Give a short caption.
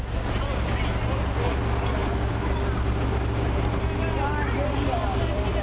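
City street traffic noise: a steady low rumble of vehicles.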